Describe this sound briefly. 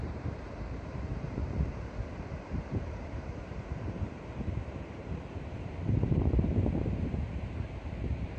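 Shallow mountain river rushing over a stony bed, a steady noise.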